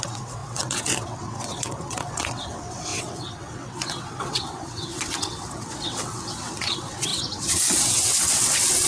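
A plastic bag crinkling and rustling in someone's hands from about seven and a half seconds in, after a stretch of faint scattered clicks and light rustles.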